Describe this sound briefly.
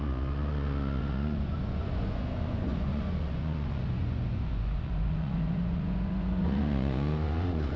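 BMW R 1300 GS boxer twin engine heard from the rider's seat while riding, its note rising and falling with the throttle through the bends.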